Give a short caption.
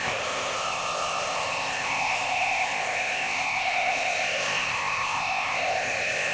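Corded electric hair clippers buzzing steadily as they are run over a scalp to shave a head.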